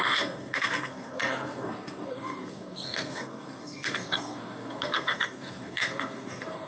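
Kitchen knife slicing a cucumber into strips on a plastic cutting board: irregular sharp taps of the blade striking the board, with faint scraping between them.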